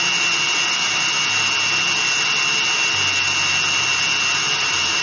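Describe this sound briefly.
Electric stand mixer running steadily, its beater whipping cake batter in a stainless steel bowl, with a steady high whine over the motor noise.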